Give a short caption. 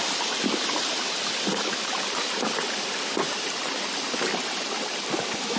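Mountain stream running steadily over rocks, with scattered footfalls and knocks on stones and sticks as people climb.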